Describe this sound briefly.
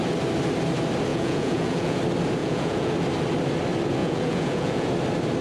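Claas Jaguar forage harvester running steadily under load as it chops corn for silage, with a tractor engine running alongside. It is one constant, even machine sound with no breaks.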